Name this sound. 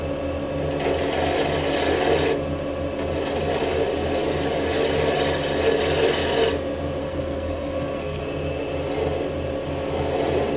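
wood lathe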